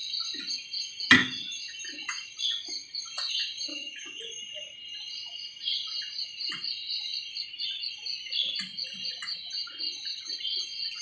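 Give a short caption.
Fast, high-pitched chirping trills from small animals outside keep going with brief pauses, while forks click and clink against plates now and then.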